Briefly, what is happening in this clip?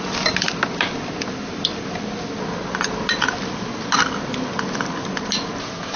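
A metal spoon clinks and scrapes against a small glass bowl of avocado chunks in a series of sharp taps.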